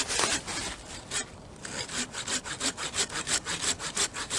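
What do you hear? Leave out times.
Curved-blade hand pruning saw cutting through a log, fast and even back-and-forth strokes with the teeth rasping through the wood, broken by a couple of short pauses.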